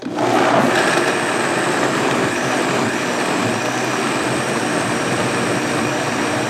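Vitamix blender switching on just after the start and running steadily at speed with a high whine, puréeing chunky cooked vegetables into smooth soup.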